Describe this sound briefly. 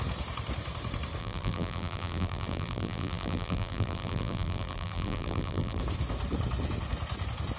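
Kentavr MB 1010DE-6 walk-behind tractor's single-cylinder diesel engine running steadily under load while it tows a trailer of firewood over frozen ground.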